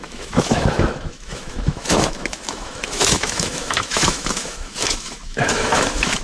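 Footsteps crunching and scuffing on loose dirt and rock, an uneven run of steps on rough canyon ground.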